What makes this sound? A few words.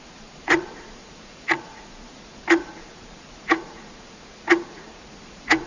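wall clock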